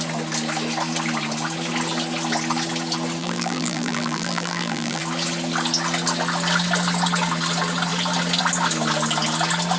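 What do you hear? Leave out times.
Water running and trickling in an aquaponics fish tank, under a steady low hum that dips briefly in pitch a couple of times.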